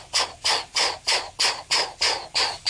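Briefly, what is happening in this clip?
A person imitating a steam train's chuffing with their mouth.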